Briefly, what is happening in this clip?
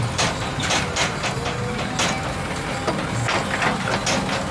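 JCB 3DX backhoe loader's diesel engine running steadily under the clank and clatter of its bucket and boom.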